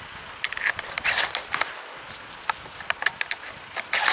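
Scattered crisp crunches and rustles close to the microphone, as a hunter shifts in place in snow among dry brush, with a quick run of them near the end.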